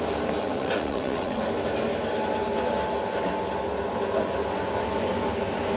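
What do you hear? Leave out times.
Girbau front-load washer tumbling a wet load in a hot wash cycle: a steady motor hum with water sloshing in the drum, and a few faint clicks.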